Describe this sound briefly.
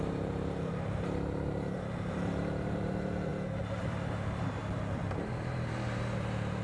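Triumph Speed Twin 900's 900 cc parallel-twin engine running at highway cruising speed, its note rising and dipping a little with the throttle, under steady wind and road noise.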